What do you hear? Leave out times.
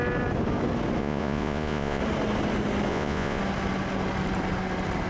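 Kawasaki Z1000's inline-four engine through a Hurricane Evolution aftermarket exhaust, revving up hard.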